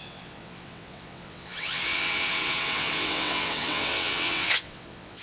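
DeWalt 20V cordless drill driving a screw into wooden wall framing. The motor spins up about one and a half seconds in, runs steadily for about three seconds and stops suddenly, and a few short bursts follow near the end.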